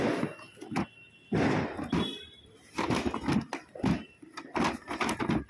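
An irregular series of short thuds and pops, about a dozen, some louder than others.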